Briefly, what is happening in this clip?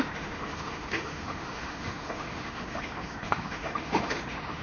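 Chicken wings deep-frying in hot oil: a steady sizzle of bubbling oil, broken by a handful of sharp pops and spits.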